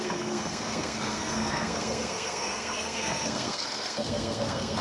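Diesel engine of a backhoe loader running steadily, a constant engine hum with no clear strikes or crashes.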